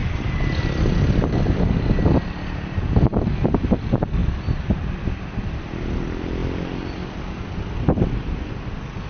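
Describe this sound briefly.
Gusty wind buffeting the microphone in uneven surges, mixed with road traffic passing on the street alongside.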